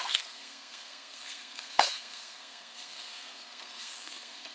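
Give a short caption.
Pages of a glossy photobook being turned and handled: scattered short paper rustles and light taps, some coming in quick clusters.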